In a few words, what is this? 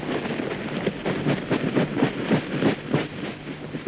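dry brush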